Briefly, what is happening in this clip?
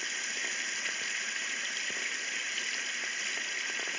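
Rain-swollen woodland waterfall splashing into a shallow pool: a steady rush of falling water.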